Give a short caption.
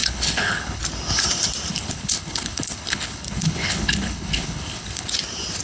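Sticky slime being stretched and squished between fingers, giving faint, irregular clicks and small sticky pops as it pulls away from the skin.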